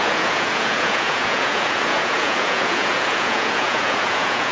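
Water cascading down the walls of a 9/11 Memorial reflecting pool into the basin below: a steady, even rush of falling water.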